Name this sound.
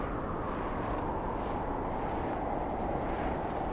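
wind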